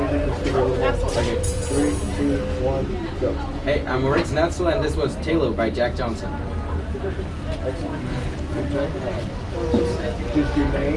neoscenes: high school kids singing
AZ, USA, 11 December 2009, 10:06